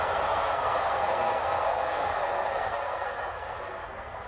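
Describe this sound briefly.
A train of Mk1 coaches behind steam locomotive 60163 Tornado rushing past at speed.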